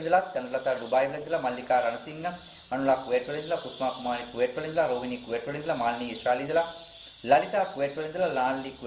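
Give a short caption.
A steady, high-pitched chorus of crickets chirping, with a faint pulsing in it, under a man's voice reading aloud, which is the loudest sound.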